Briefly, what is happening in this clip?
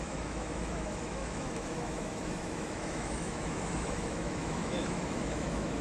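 Roadside street ambience: continuous traffic noise with several people talking indistinctly nearby.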